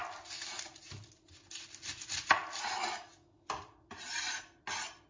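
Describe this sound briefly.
Chef's knife cutting a raw onion on a bamboo cutting board.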